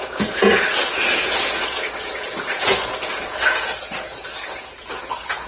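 A silicone spatula stirring a thick, steaming keema and potato curry in a metal cooking pot: one sharp knock about half a second in, then soft scraping and a few light taps against the pot over a faint hiss.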